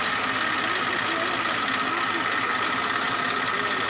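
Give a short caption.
Massey Ferguson 1035 DI tractor's three-cylinder diesel engine idling steadily, with an even, unchanging running sound.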